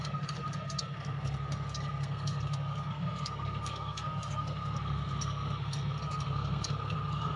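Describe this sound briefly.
John Deere tractor's diesel engine running under load as it drives a rotavator through hard, dry soil, with a steady whine above the engine note.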